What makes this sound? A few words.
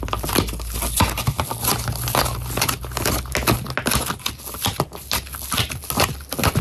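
clay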